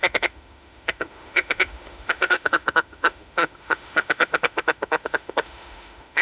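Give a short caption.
Duck call blown by mouth: runs of short quacks that fall off in loudness.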